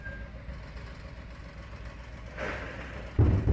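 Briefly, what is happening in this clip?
Distant artillery explosion.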